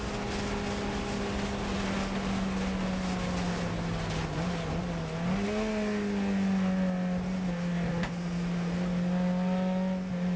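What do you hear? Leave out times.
A Fiat 124 CC Coupe race car's twin-cam four-cylinder engine at full throttle, heard from inside the cabin. The note climbs steadily through each gear.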